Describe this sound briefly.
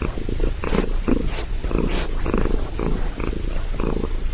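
Domestic cat purring loudly and steadily in a pulsing rhythm while its head is massaged.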